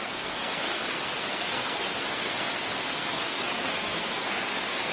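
Water pouring steadily over a low wooden dam, an even, unbroken rush of falling water.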